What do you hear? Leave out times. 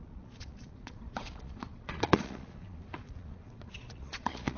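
Tennis rally on a hard court.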